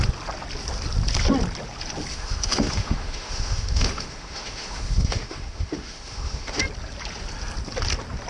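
Outrigger canoe paddles catching and pulling through the water in a steady crew rhythm, a stroke about every 1.3 seconds, with wind rumbling on the microphone.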